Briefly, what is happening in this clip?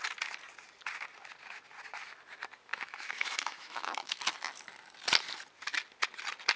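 Plastic packaging crinkling and rustling as fingers work it, a continuous crackle with many sharp clicks.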